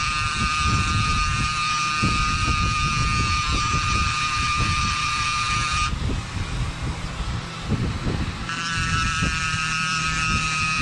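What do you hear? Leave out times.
Flex-shaft Dremel rotary tool running at a fairly slow speed, a high whine as its small round cutting bit cuts jigging marks into a bone knife handle.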